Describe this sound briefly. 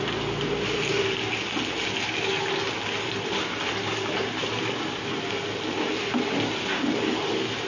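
Poi-leaf (Malabar spinach) fritters sizzling steadily as they shallow-fry in a little oil in a nonstick frying pan.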